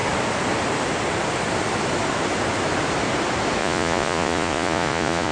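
Steady, even rushing noise with no distinct events, like outdoor wind or distant surf.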